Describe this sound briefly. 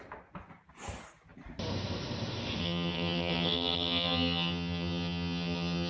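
English bulldog rolling and wriggling on its back on a rug, making irregular scuffs, rubbing and thumps.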